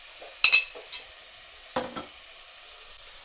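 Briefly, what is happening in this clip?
Chopped onion and mixed vegetables sizzling in a nonstick pan.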